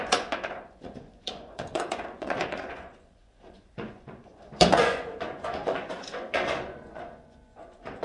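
Table football (foosball) play: the ball cracking off hard plastic figures and rods slamming and rattling in their bearings, a rapid, irregular series of sharp knocks and clacks. The loudest bang comes about five seconds in, with a short ring after it.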